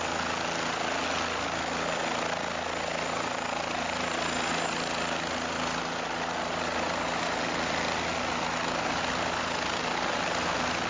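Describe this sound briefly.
Light helicopter running on the ground with its main rotor turning: a steady turbine whine over a low, pulsing rotor beat.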